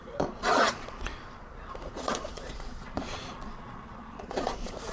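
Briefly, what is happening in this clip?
Plastic shrink-wrap on a cardboard trading-card box being slit with a folding knife and pulled off.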